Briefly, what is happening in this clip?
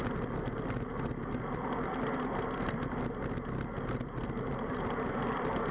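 Steady wind buffeting and road rumble on a bicycle's handlebar-mounted camera while riding along a paved road, with scattered light clicks.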